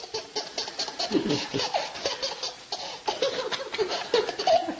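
Baby laughing hard in a long run of quick, repeated giggles, played back over a hall's loudspeakers.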